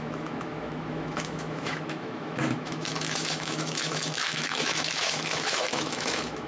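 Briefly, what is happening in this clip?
Foil wrapper of a trading-card pack being torn open and handled.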